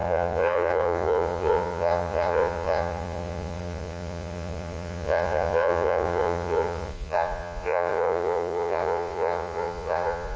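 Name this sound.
animal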